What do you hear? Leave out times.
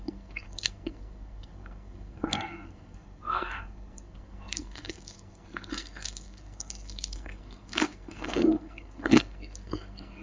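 Crispy fried chicken leg being bitten and chewed, with many short crackling crunches of the fried coating.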